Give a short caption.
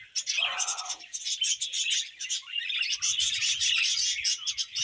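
A colony of budgerigars chattering and chirping.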